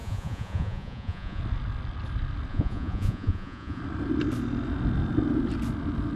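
Wind rumbling on the microphone, with a hand swishing through the water of a bait bucket.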